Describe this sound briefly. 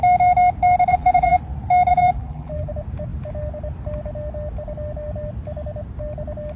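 Morse code (CW) tones from an Elecraft KX2 transceiver's speaker on the 30 m band. Stretches of keyed beeps at a few slightly different pitches sound over a steady receiver hiss.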